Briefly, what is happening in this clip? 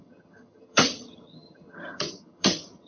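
Six sharp clacks at irregular intervals.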